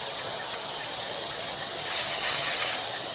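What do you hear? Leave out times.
Steady high-pitched drone of insects over a constant hiss, with a few brief rustles.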